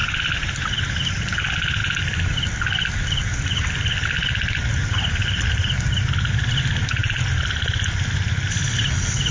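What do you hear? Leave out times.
Frogs calling at night.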